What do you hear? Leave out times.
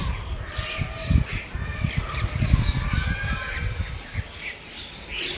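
A flock of birds calling and chattering, with many short overlapping chirps throughout, over low rumbling bumps.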